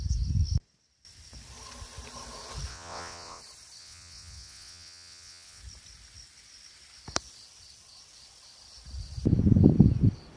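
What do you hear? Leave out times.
Insects chirping in a steady, fast-pulsing high drone over irregular low rumbles.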